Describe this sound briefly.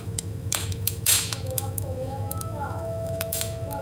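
Fire burning in a stove, crackling with irregular sharp pops and snaps.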